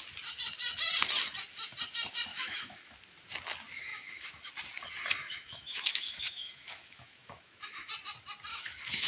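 Magellanic woodpeckers calling in repeated bursts of high, squeaky, rapidly pulsed calls, loudest about half a second in and near the end, with short scattered clicks between.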